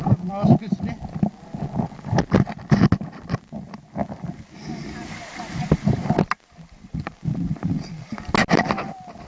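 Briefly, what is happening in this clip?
Water sloshing and gurgling around a camera as it goes under the surface, heard muffled through the housing.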